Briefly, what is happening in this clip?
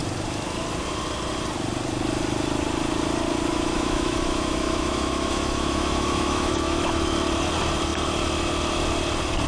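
Suzuki DR single-cylinder four-stroke motorcycle engine running under way, heard from the bike itself.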